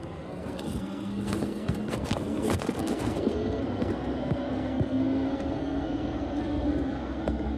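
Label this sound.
garbage truck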